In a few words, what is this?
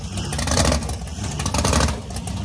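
truck engine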